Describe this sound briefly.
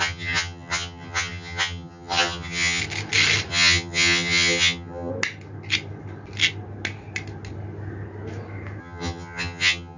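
Hard plastic toy fruit halves handled and knocked together: a run of clicks and taps.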